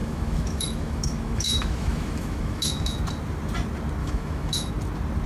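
Light metallic clinks, about seven, scattered unevenly, each ringing briefly at a high pitch, over a faint steady low hum.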